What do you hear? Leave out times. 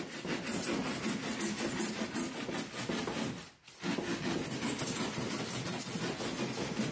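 Hand keyhole saw cutting through a sheet of extruded polystyrene foam board, fast back-and-forth strokes rasping through the foam, with two short pauses.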